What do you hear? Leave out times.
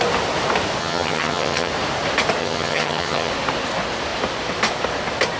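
Narrow-gauge passenger carriages rolling past, their wheels clicking over the rail joints.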